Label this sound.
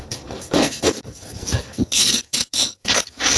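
reciprocating saw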